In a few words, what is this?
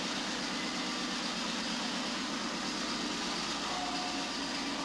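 machinery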